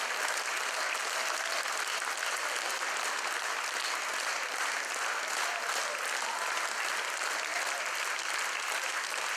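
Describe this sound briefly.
A large theatre audience applauding steadily, a dense, even crackle of many hands clapping, with a few faint voices calling out now and then.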